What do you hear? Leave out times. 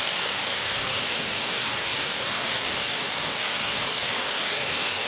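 A small waterfall pouring down a rock face into a shallow pool, splashing onto a man standing under it: a steady, even rush of falling water.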